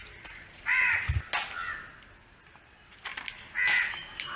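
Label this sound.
crow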